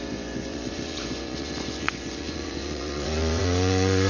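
Engine of a Krot walk-behind motor cultivator running steadily, then revving up and getting louder about three seconds in.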